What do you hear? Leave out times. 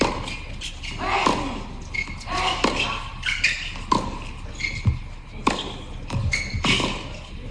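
Tennis rally.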